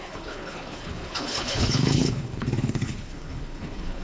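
An engine revving up briefly about two seconds in with a hiss, then settling and fading over the next second or so.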